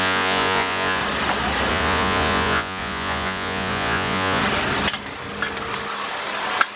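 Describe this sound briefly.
Oil sizzling in a huge wok while a metal spatula and ladle stir and scrape through a frying paste.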